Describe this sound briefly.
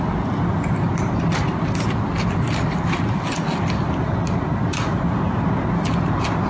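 Several cats crunching dry kibble: irregular short crunches and clicks over a steady low background rumble.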